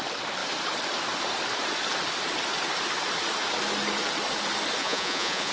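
A river running steadily, an even rush of flowing water over rocks.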